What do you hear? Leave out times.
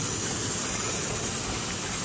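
High-pressure washer jet spraying hard against a tractor engine and a motorcycle, a steady hiss.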